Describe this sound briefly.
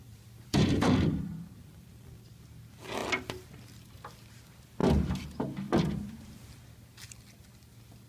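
Hard resin chair parts knocking and thudding together as a Chiavari chair is assembled.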